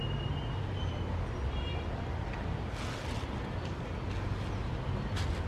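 Steady low rumble of road traffic, with a few faint, short, high bird chirps in the first two seconds.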